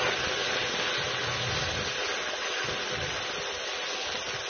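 Water poured into hot oil in a kadai of fried peanuts, dal and spices: a loud, steady hiss and sizzle of boiling-off steam that eases slightly over the few seconds.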